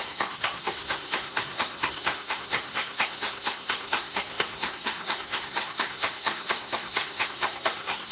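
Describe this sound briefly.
BSP 700 pneumatic (air-driven) piling hammer backdriving a steel sheet pile.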